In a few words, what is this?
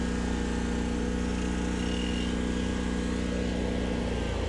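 lawn mower engine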